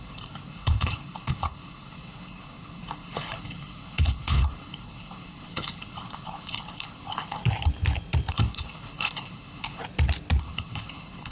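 Typing on a computer keyboard: short runs of keystrokes, two harder key presses about four and a half seconds in, a pause of a few seconds, then a quicker run of keystrokes.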